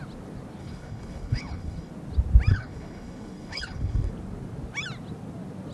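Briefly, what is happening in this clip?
Gulls calling.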